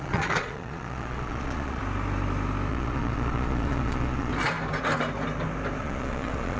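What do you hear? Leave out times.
Old tracked hydraulic excavator working: its diesel engine runs throughout, with the pitch and level shifting as the boom and bucket dig into soil.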